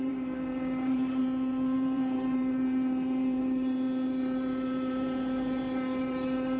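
Vibration knife on a Richpeace CNC flatbed cutter, oscillating as it cuts through car-mat carpet: a steady, even buzz with many overtones.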